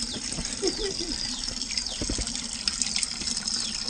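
Water running steadily from a tap into a sink.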